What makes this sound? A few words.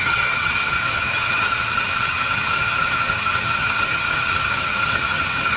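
food chopper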